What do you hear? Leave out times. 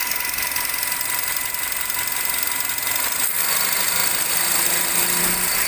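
Nissan Grand Livina engine idling with the air conditioning on, the AC compressor's magnetic clutch plate spinning with a steady jingling rattle. The clutch plate's rubber damper has worn away, leaving it loose.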